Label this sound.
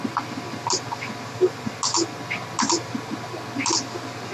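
computer mouse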